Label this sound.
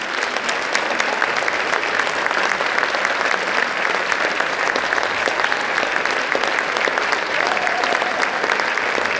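applause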